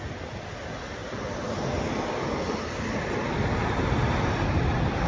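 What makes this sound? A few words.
truck engine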